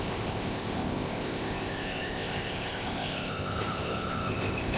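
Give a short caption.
New York City Subway A train pulling out of an elevated station.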